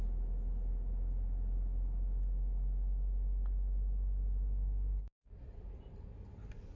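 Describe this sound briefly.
A car driving along a road.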